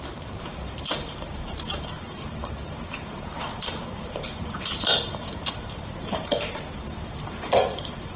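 A child slurping and chewing ramen noodles: short, sharp mouth sounds spread through, the loudest about a half, three and a half, four and a half and seven seconds in.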